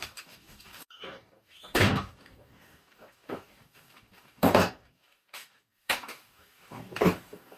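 Handling knocks and thumps: three loud bangs, about two, five and seven seconds in, with smaller knocks between, as a large cardboard toy-blaster box is fetched and set down on a table.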